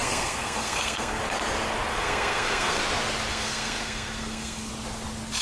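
Small waves washing onto a sandy beach, with wind rumbling on the microphone and a faint steady low hum underneath. A single sharp click near the end.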